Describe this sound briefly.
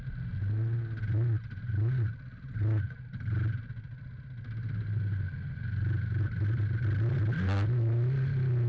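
Enduro motorcycle engine revving up and down under throttle while riding a dirt trail, the revs dropping briefly many times as the throttle is closed and opened again.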